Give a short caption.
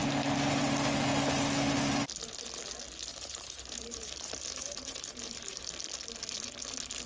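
Pot of pinakbet vegetables simmering and sizzling on the stove, a steady hiss over a steady low hum, with a few light clicks of utensils.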